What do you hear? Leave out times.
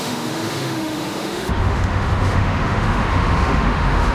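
Road traffic going by, cars passing.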